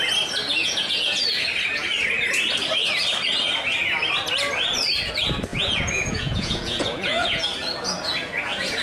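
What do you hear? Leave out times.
Cucak ijo (green leafbird) singing a continuous, busy stream of high chirps and warbling phrases, without a break, with other birdsong mixed in.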